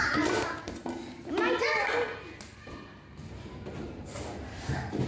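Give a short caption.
Young children's voices exclaiming and calling out in play, in short bursts.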